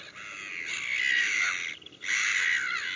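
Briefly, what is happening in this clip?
A flock of gulls calling.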